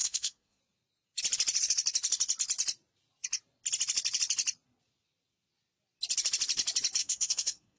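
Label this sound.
sparrow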